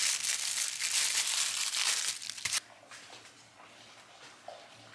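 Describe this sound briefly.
Dog food being handled in a stainless steel bowl: dry kibble rattling and clinking against the metal, with a plastic bag of soft food rustling as it is squeezed out.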